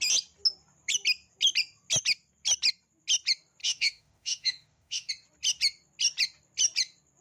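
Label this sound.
shrike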